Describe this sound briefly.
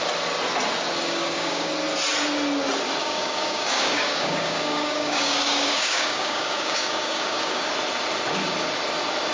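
Hydraulic block-making press running.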